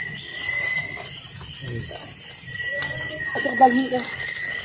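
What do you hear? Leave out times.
Steady high-pitched drone of night insects, with the wood fire in the pit crackling now and then and low voices talking at times.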